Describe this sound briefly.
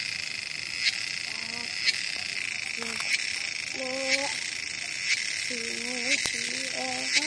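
Steady high-pitched drone from calling insects or frogs.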